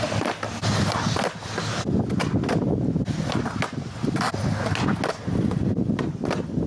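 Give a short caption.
Skateboard wheels rolling on smooth concrete with a steady low rumble, broken by many sharp clacks as the board's tail pops and the deck lands back on the ground during flatground tricks.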